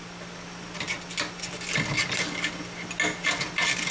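Metal hand tool clicking and scraping against the solder lugs and wiring of a vintage tube receiver's steel chassis as a stubborn component lead is worked free. Scattered sharp clicks start about a second in and come thicker and louder near the end.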